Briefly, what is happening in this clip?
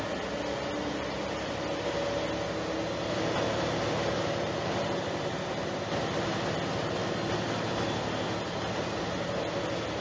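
Mercedes-Benz O345 city bus on the move, its diesel engine running with a steady drone whose pitch rises and falls a few times as it speeds up and slows.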